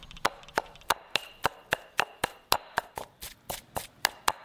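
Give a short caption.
Stone pestle pounding moist Thai green curry paste in a stone mortar.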